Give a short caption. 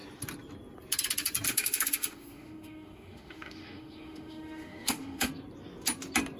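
Hand tools being handled: scattered metal clicks and knocks, with a louder clunk.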